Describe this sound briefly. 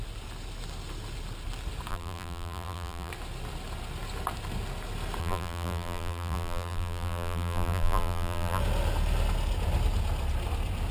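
Small pickup truck driving up a dirt road, its engine rumble and tyre noise growing louder as it approaches. Gravel crunches and small stones click under the tyres.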